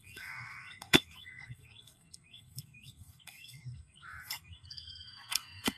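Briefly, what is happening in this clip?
Large knife chopping through fish onto a wooden log block.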